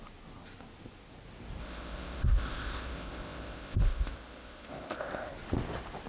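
A small wooden-framed whiteboard being handled: faint marker scratching at first, then two sharp knocks about two and a half and four seconds in as the board is moved, and lighter knocks near the end as it is lifted up.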